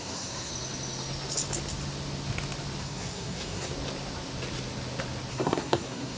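A moose calf browsing in a rose bush: faint snapping and rustling of leaves as it bites and chews, with a short cluster of sharp clicks about five seconds in. A low steady hum and a faint high whistle lie underneath.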